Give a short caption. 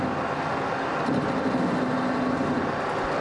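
Colchester metal lathe running steadily at slow speed, its chuck spinning an off-centre triple clamp that is slightly out of balance.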